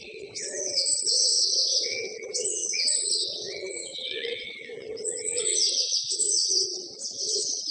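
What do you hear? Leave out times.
A chorus of small birds chirping and twittering in quick, high, overlapping phrases.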